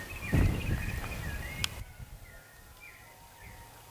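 Small birds chirping repeatedly in short, pitch-bending calls, over a low rumble with a sharp thump about half a second in. The rumble drops away about halfway through, leaving fainter chirps.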